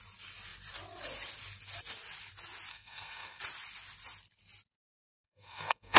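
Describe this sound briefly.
Wooden rolling pin rolling naan dough on a floured wooden board: repeated rubbing with light knocks, over a steady background hiss and low hum.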